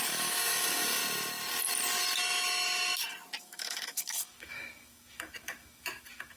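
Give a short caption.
Wood lathe running with a turning tool cutting a spinning maple handle blank.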